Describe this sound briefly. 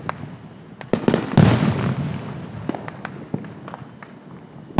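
Aerial firework shells bursting overhead.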